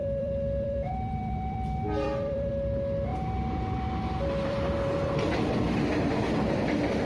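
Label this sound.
train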